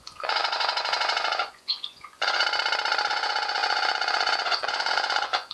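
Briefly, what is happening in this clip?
Toy pom-pom (pop-pop) steam boat engine, a flame-heated boiler with two water tubes, running with a rapid high-pitched buzz. It cuts out and starts again several times.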